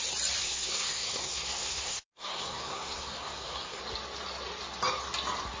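Potatoes and masala sizzling in hot oil in a kadai while a spatula stirs them. About two seconds in the sound breaks off, then a quieter steady hiss of the masala with water just added, steaming and simmering, with one clack of the spatula on the pan near the end.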